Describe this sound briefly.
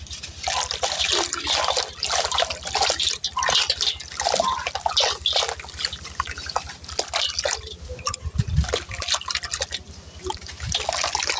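A dry sand-cement block crumbled by hand into a steel tub of water: continuous gritty crumbling with splashing and dripping as chunks and sand fall into the water.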